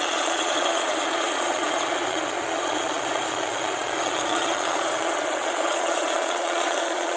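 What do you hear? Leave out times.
Tracked rice combine harvester cutting paddy, its engine and threshing machinery running steadily under load with a constant hum.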